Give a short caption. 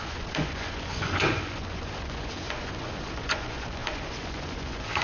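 Irregular sharp metallic clicks and knocks from parts of a Holbrook lathe being worked by hand, with no motor running.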